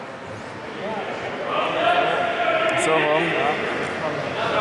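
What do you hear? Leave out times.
Indistinct voices of curlers talking among themselves on the ice, heard from a distance in a reverberant rink.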